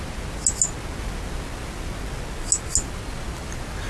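Two computer mouse clicks about two seconds apart. Each is a quick press-and-release double tick.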